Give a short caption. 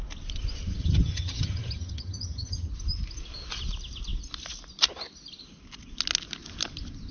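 Knife cutting into a plastic sausage package, with clicks, scratching and crinkling of the plastic.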